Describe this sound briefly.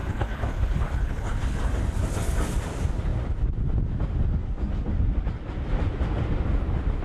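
Steam locomotive working a train, a heavy low rumble with wind on the microphone.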